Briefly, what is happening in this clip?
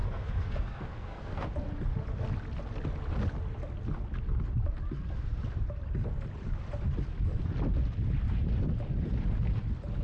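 Wind buffeting the microphone over a steady rush of water along a paddled outrigger canoe's hull in choppy sea, with occasional sharper splashes.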